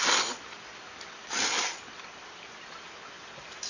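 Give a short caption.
A person slurping cold ramen noodles.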